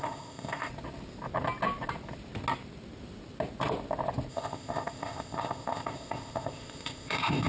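Small metal parts clicking and knocking on a wooden tabletop while a screw is driven into a small aluminium cylinder with a screwdriver. Scattered light clicks, with a louder burst of knocking and rattling near the end as the part is handled.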